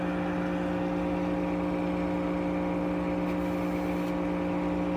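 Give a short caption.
Frick sawmill running steadily with a constant engine-like hum.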